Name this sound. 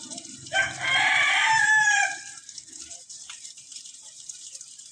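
rooster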